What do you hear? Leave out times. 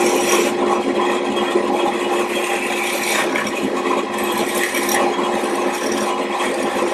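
Wood lathe running with a steady hum while a parting tool cuts into a spinning black walnut blank. The cut scrapes and hisses in repeated bursts as shavings come off.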